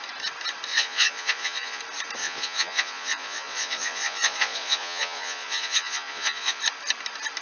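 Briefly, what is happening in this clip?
Hand file rasping across the edge of a hickory spatula handle in quick, short strokes, rounding its corners.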